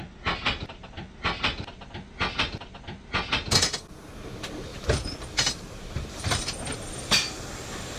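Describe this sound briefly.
Steady low hum of an airliner cabin at the boarding door, with irregular knocks, clicks and clatters scattered through it.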